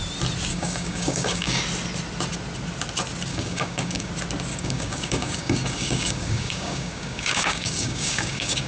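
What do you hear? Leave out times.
White paper and cereal-box card being handled, folded and taped by hand.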